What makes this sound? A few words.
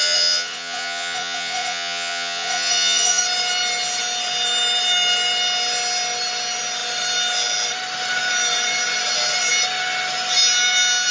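router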